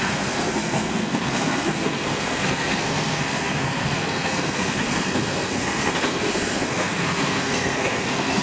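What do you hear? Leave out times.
Freight train of boxcars and covered hopper cars rolling past close by at speed: a loud, steady rumble of steel wheels on the rails.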